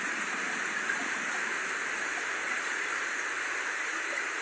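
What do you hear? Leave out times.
River in flood, its fast turbulent water rushing in a steady, even rush.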